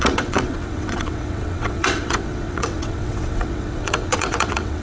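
Light clicks and taps of small metal parts as the numeral-wheel carriage of a 1920s Monroe model K mechanical calculator is handled and picked at. There are a few clicks near the start, a single louder click about two seconds in, and a quick run of clicks a little after four seconds.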